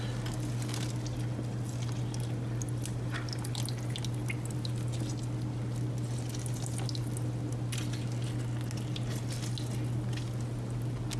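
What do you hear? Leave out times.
Halved limes squeezed by hand, their juice dripping onto diced raw fish in a plastic container: faint scattered drips and squelches, with a steady low hum underneath.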